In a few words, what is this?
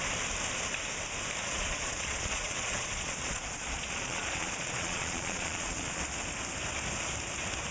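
rain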